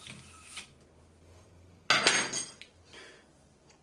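An anodized aluminium rod scraping as it is drawn out of the printer's plastic joiners and bushings, then a sharp metallic clank with a brief ringing about two seconds in.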